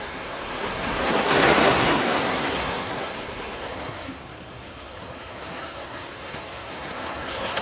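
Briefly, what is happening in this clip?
Ocean waves breaking on a beach.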